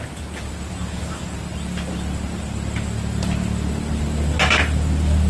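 A motor running with a low steady hum that grows louder. A short loud rasp cuts in about three-quarters of the way through.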